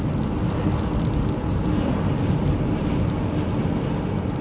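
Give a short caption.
Steady low road noise of a car driving at road speed, heard from inside the cabin.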